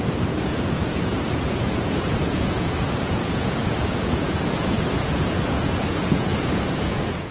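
A flooding brook's water rushing in a steady, unbroken noise during a flash flood, heard through a phone's microphone.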